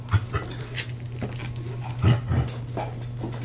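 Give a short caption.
A puppy and an adult dog at play.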